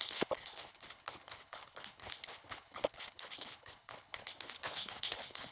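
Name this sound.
marbles in jar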